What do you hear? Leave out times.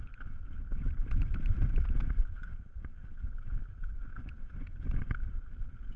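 Mountain bike descending a dirt trail: the bike rattling and clattering over bumps and roots, tyres on dirt and wind buffeting the rider-mounted camera's microphone.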